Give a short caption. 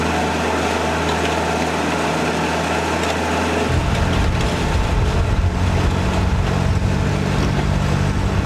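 Skid-steer loader's engine running while it scoops and carries soil, the engine speed rising and falling several times as it works.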